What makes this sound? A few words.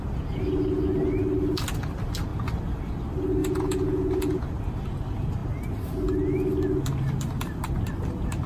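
tone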